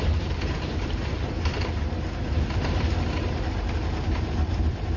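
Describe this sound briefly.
Interior sound of a Scania N230UD double-decker bus on the move: its five-cylinder diesel engine and driveline running steadily with a deep rumble.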